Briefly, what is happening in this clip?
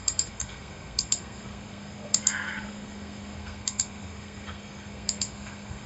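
Computer mouse clicking.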